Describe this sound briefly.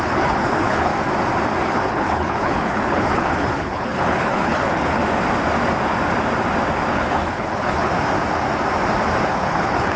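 Steady cabin noise of a Boeing 777-300ER airliner in flight: an even rush of airflow and engine hum.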